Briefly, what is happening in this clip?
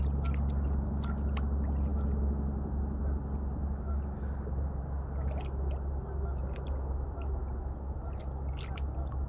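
Cocker spaniel wading in shallow river water: small splashes and trickling as its legs move through the water, with many short ticks throughout.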